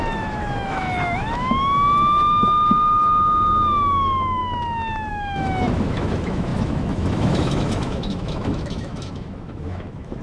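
Police car siren wailing in slow sweeps, falling, rising, holding, then falling again before it cuts off suddenly about five and a half seconds in. After that, a pickup truck drives over loose sand and dirt with a rough, noisy rumble.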